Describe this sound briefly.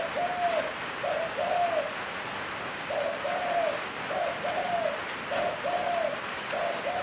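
Spotted dove (chim cu gáy) cooing.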